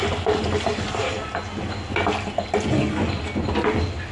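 Wooden spatula stirring chicken and potato chunks in a stainless steel pot, knocking and scraping against the pot several times at irregular intervals as the meat and potatoes are sautéed in spice paste.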